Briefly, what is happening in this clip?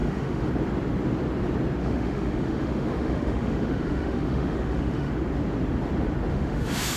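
LIRR M3 electric multiple-unit train standing at the platform, its equipment giving off a steady low hum.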